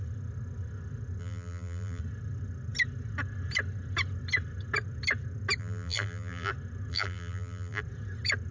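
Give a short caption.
Peregrine falcon calling at the nest while the adult feeds its chick.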